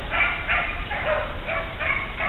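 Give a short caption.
A pack of beagles baying on a swamp rabbit's trail, many short overlapping calls in a steady, fairly faint chorus.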